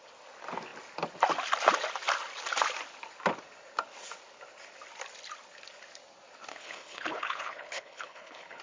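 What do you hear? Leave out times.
Water splashing and sloshing as a hooked vimba bream is drawn over a landing net at the river's edge and netted.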